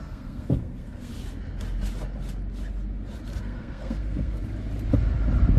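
Cloth rag rubbing over the plastic and metal of a car's engine bay, soft swishes with a couple of light knocks. Low wind rumble on the microphone builds near the end.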